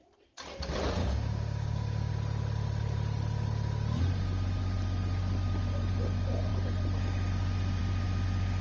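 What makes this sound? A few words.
tractor engine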